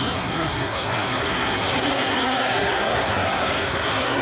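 Small brushed electric motor of a cheap RC speedboat whining under throttle, its pitch jumping up and down a few times, over a hiss of water. The boat cannot get up on a plane, and the owner hears the motor as struggling: "something is not happy in there."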